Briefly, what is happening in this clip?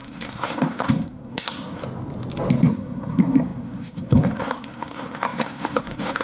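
Packing paper and a cardboard box rustling and crinkling as locker parts are unwrapped, with a few sharp knocks of the metal parts being set down on the workbench.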